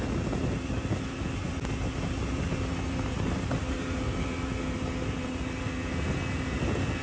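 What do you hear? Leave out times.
Two-stroke triple snowmobile engine running hard at speed, with wind noise on the microphone.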